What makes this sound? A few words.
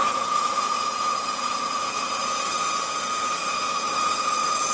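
bandsaw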